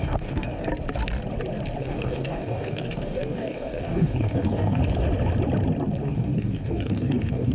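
Underwater water noise heard from just below the surface: a steady, dull rush of moving water, mostly low in pitch, dotted with many faint scattered clicks.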